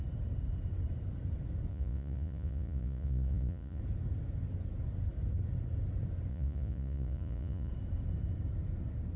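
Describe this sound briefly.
A steady low rumble with no distinct events, its loudness wavering slightly.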